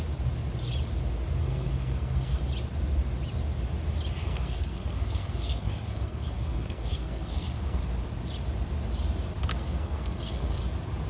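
Background ambience: scattered short, high bird chirps over a steady low hum.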